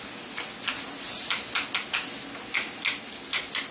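Chalk tapping and clicking against a blackboard as a structure is drawn: a run of short, sharp, irregular taps, most of them in the second half.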